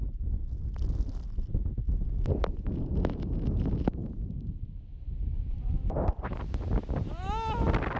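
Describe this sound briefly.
Strong wind buffeting a handheld action camera's microphone in loud, uneven gusts.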